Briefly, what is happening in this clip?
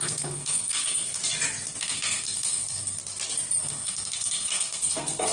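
Mustard seeds and dal crackling in hot oil in an aluminium pot, the first stage of a South Indian tempering.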